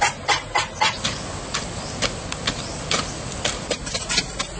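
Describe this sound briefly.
Hand-held digging tools striking hard-packed dirt.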